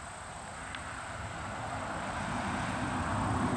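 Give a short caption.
A vehicle going by.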